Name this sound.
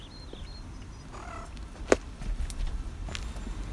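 cat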